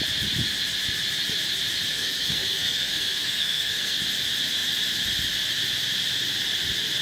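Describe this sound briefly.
A steady insect chorus: a continuous high-pitched drone that holds the same pitch without a break.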